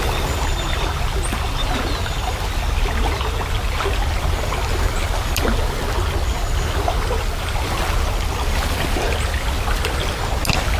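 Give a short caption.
Mountain river rushing steadily, with a low rumble underneath and a few isolated sharp clicks.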